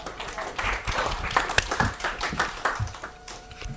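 Audience applauding, the clapping dying away about three seconds in.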